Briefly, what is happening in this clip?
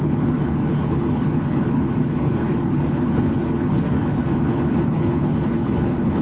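Cabin sound of a Boeing 737-800's CFM56-7B jet engines: a steady hum and rumble.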